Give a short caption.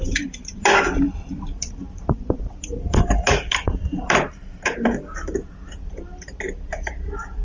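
An Allen key turning a small screw while pliers hold the nut on a plastic bike fender and its metal stay: irregular small clicks and light scrapes of metal on metal and plastic.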